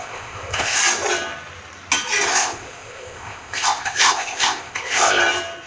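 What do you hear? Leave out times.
Metal spatula scraping and stirring thick carrot halwa in a kadhai. A few spaced scrapes come first.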